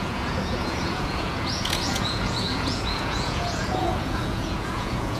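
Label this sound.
animal chirp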